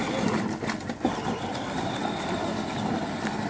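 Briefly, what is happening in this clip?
Battery-powered kids' ride-on toy ATV driving along a dirt trail: its electric drive motors and gearboxes whining steadily as the plastic wheels roll over the dirt.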